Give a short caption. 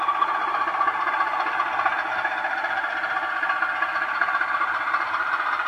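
Sound decoder in a model Class 16 diesel locomotive playing a Class 15/16 diesel engine recording through a small bass-enhanced speaker, running steadily as the loco moves, thin in the bass.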